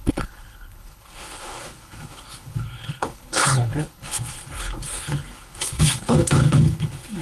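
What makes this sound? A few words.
speech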